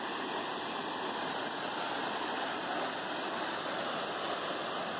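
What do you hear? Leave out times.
Mountain stream water rushing and splashing steadily over a small weir.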